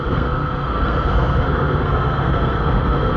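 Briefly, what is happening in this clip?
Motorcycle engine running steadily while riding at road speed, mixed with wind and road noise on the microphone.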